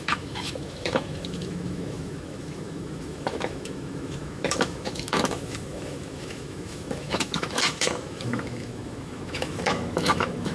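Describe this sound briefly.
Hands handling tulle and satin ribbon and moving craft tools (scissors, a hot glue gun) on a tabletop: scattered soft clicks, taps and rustles, a few sharper taps among them.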